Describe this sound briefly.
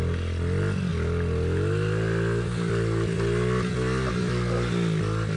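Honda CRF50 pitbike's small single-cylinder four-stroke engine ridden hard around a tight dirt track. Its pitch climbs and falls again and again as the throttle is opened and closed through the corners.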